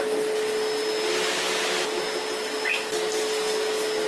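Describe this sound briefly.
Folded paper slips rustling and shifting in a glass jar as a hand digs in and draws one out.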